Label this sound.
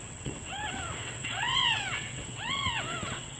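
kitten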